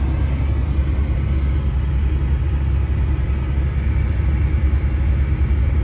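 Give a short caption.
Helicopter in flight heard from inside the cabin: a loud, steady low drone of rotor and turbine engine that does not let up.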